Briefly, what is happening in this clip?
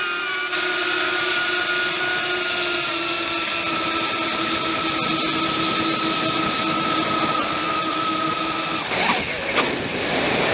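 Brushless motors and propellers of a 135 mm FPV quadcopter whining with throttle.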